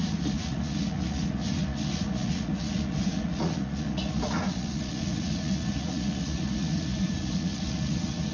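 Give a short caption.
Stir-frying in a wok over a high-flame restaurant wok burner: the burner and extractor hood run with a steady roar while the metal ladle scrapes and clanks against the wok again and again.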